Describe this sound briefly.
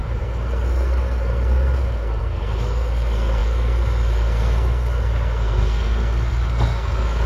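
SAME Laser 150 tractor's diesel engine running steadily under load, pulling a mouldboard plough.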